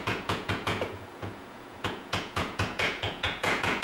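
Rubber mallet tapping the hammer and trigger pins into an AR-15 lower receiver: quick runs of light taps, about four a second, with a pause of about a second after the first second.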